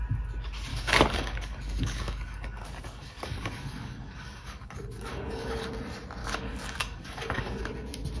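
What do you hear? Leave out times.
Stickers being peeled off their backing sheet and pressed onto paper planner pages: soft scattered crinkles, rustles and small taps of paper handling.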